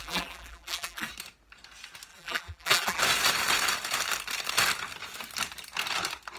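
Plastic bag packaging crinkling and rustling as it is handled. There is a short lull near the middle, and the crinkling is louder through the second half.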